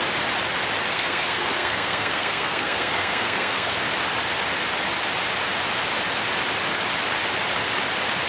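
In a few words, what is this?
rain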